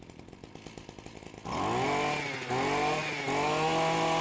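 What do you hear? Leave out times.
Zenoah TRZ260EZ 26cc two-stroke brush cutter engine running.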